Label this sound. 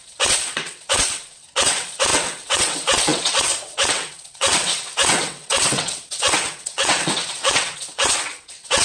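airsoft gun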